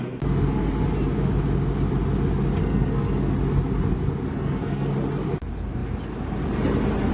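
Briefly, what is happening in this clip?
Heavy diesel engine of a Dynapac CA302D padfoot soil compactor running steadily with a low hum, broken abruptly a few times.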